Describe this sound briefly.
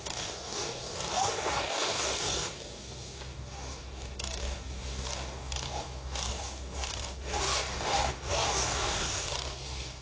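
Himoto Katana E10 brushless 1/10-scale electric RC truggy driving on grass: repeated surges of motor and drivetrain noise as it speeds up and slows down, mixed with its tyres scrubbing through the grass.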